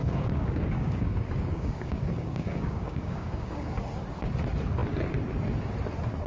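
Aerial firework shells bursting over a continuous low rumble, with a dozen or so sharp bangs at uneven intervals.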